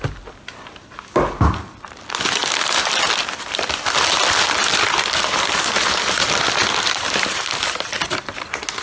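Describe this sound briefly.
Crumpled packing paper rustling and crinkling in irregular bursts as it is pulled out of a cardboard box, with a few sharp knocks.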